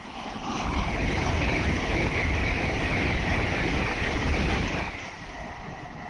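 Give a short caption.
LNER Azuma high-speed train passing through the station at speed.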